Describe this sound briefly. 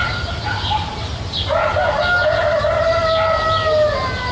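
Small birds chirping continuously.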